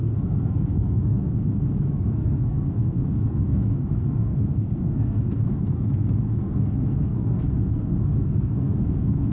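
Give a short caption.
Steady low drone of a jet airliner's cabin in flight shortly after takeoff: engine and airflow noise heard from inside at a window seat.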